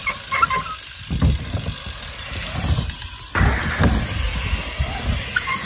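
BMX bike riding on a wooden ramp: tyres rolling on the boards, with a few dull thumps, the heaviest about three and a half seconds in.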